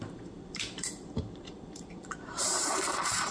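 Close-miked eating of boiled crawfish: soft clicks and snaps of shell and chewing, with one louder, longer noise of under a second about two and a half seconds in.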